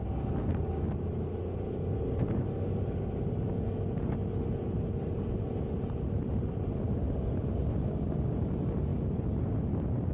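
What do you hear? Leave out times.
A Dodge Ram's 24-valve 5.9-litre Cummins turbo-diesel and road noise, heard from inside the cab while driving, on a test drive of a freshly rebuilt 47RE automatic transmission.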